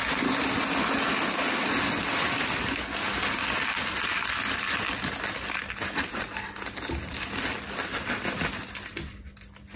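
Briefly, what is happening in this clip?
Plastic bag of aquarium filter-media beads crinkling as it is handled and emptied, with small clicks of the beads pouring into a sieve.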